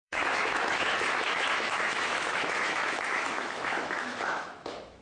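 Audience applauding. It starts suddenly and dies away over the last second or so.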